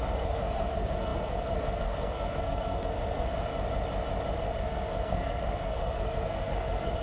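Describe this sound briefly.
Class 66 diesel-electric locomotive's EMD two-stroke V12 diesel engine idling steadily while stabled, with a steady high whine above the engine note.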